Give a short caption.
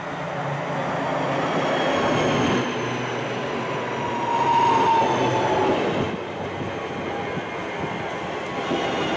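Northern Class 323 electric multiple unit approaching and passing close by, its wheels on the rails and its motor whine growing louder.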